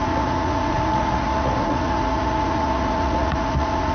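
Steady electrical hum with a few faint constant tones in the recording's background. Two quick computer-mouse clicks come close together about three and a half seconds in, closing the slide show.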